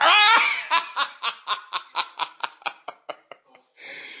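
A loud cry, then a person laughing in a run of short "ha" pulses, about four a second, fading away.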